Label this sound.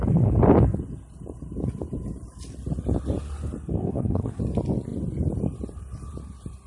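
bicycle riding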